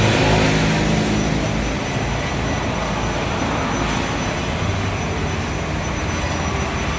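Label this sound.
tractor engine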